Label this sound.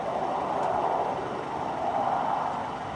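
turboprop engine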